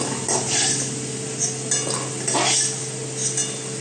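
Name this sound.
spatula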